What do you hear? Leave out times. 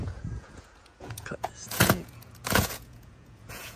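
Plastic wrap and foam packing sheets being cut with a utility knife and pulled apart. The sound is irregular crinkling, rustling and tearing, with a few sharp clicks in between.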